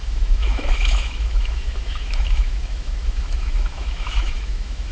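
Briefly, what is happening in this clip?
Someone wading through shallow pond water.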